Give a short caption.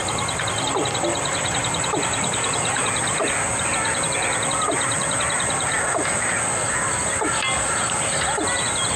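Watercock calling.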